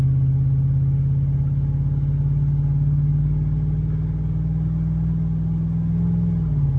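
Chevrolet Silverado crew cab's gasoline V8 accelerating at about half throttle, heard from inside the cab, running on new spark plug wires. The engine note climbs slowly and evenly, then drops sharply about six and a half seconds in as the transmission shifts up.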